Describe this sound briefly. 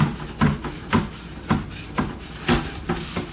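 Dishes and utensils being hand-washed in a stainless steel sink.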